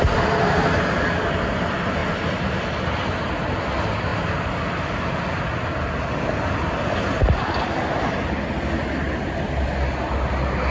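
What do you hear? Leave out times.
Steady expressway traffic noise from cars and heavy trucks passing below, swelling and easing as vehicles go by, with a few sharp clicks scattered through it.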